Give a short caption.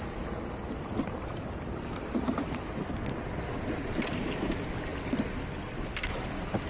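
Steady wash of sea and wind at the water's edge, a low rumbling noise, broken by a few sharp clicks and knocks.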